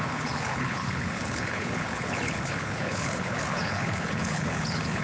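Steady hiss and hum of an old camcorder's soundtrack recorded outdoors, with a few faint, short, high chirps scattered through it.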